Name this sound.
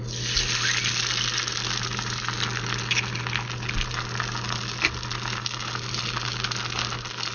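frying egg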